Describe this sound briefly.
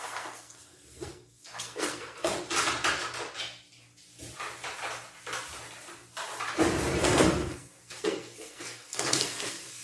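Plastic bags rustling and plastic tubs being handled as cubes of white cheese are packed: irregular crinkles, clicks and light knocks.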